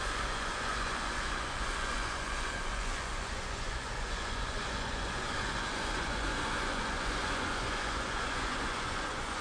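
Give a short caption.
Intermodal container freight train passing behind a Class 186 TRAXX electric locomotive: a steady rolling noise of wagon wheels on the rails.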